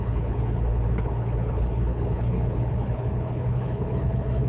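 A car driving along a city road, heard from inside the cabin: a steady low drone of engine and tyre noise.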